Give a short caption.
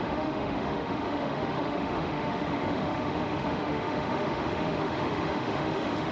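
An elektrichka-type electric multiple unit runs along the platform of an underground station, with wheel noise and a steady hum of motors.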